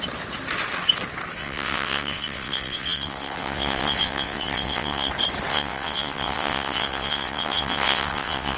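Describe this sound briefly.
Freight train rolling along the track, heard from the roof of a boxcar: a steady, noisy rumble of the moving cars with frequent knocks and rattles.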